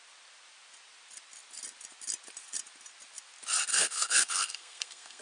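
Folding hand saw cutting across a split wooden stave. A few light strokes come first, then about five quick, louder strokes about three seconds in.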